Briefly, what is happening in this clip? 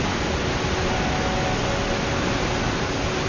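Banias Waterfall pouring into its pool: a steady, dense rush of falling water.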